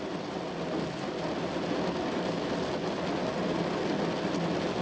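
Steady rain falling, a continuous even hiss of raindrops.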